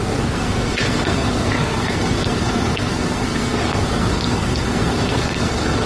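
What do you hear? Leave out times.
Close-up eating sounds: soft, wet mouth sounds and small clicks of chewing creamy macaroni.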